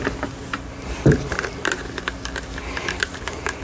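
Light clicks and handling noises as a multimeter and its test leads are picked up and moved off a workbench, with one louder knock a little over a second in.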